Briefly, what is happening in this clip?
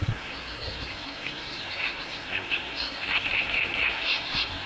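Great reed warbler singing.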